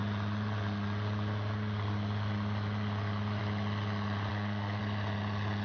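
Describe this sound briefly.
Diesel farm tractor engine running steadily at constant speed under heavy load while pulling the weight-transfer sled. Higher tones fall slowly in pitch over the run.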